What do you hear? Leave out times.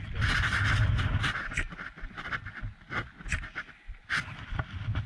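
Wind rumbling on the microphone of a handheld camera, with rustling and irregular knocks as the camera is handled and covered by a hand.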